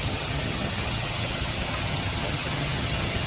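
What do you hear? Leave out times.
Steady rushing noise of a large waterfall pouring down a rock face into a water channel.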